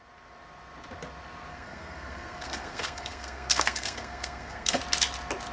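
Small fridge door opened by its handle, then items inside handled: a run of sharp clicks and crackles that grows from about two and a half seconds in, over a steady faint hum.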